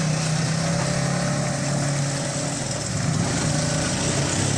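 Polaris RZR side-by-side's engine running steadily as it pushes through a shallow creek, with water splashing around the wheels.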